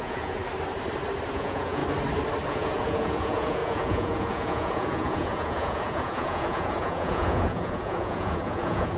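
Rubber-tyred Montreal Metro train running through the tunnel: a steady rumble and rush of running noise with a faint wavering tone from the drive, swelling a little louder near the end.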